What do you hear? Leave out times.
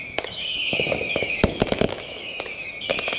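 Aerial fireworks firing in quick succession: a continuous string of bangs, pops and crackles from shells launching and bursting, with high whistling tones over them.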